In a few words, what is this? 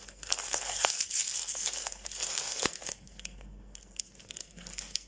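soap wrapper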